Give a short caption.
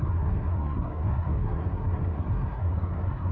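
Steady low rumble of road and engine noise heard inside a moving car's cabin on a highway.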